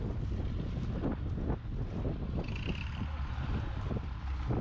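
John Deere 830's 7.7-litre two-cylinder diesel engine idling, with wind buffeting the microphone.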